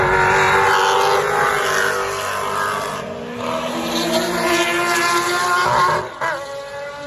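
A pack of 1970s and 80s touring race cars passing one after another at racing speed, engines at high revs with their pitch sliding down as they go by. The sound is loudest about half a second in, swells again as more cars come past, and falls away sharply near the end.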